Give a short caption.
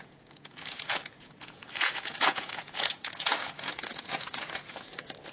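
Foil wrapper of a Panini Luxury Suite hockey card pack being torn open and crinkled by hand.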